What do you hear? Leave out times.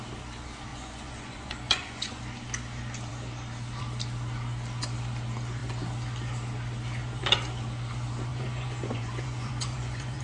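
A person eating at a table: scattered short clicks and taps of dishes and food being handled.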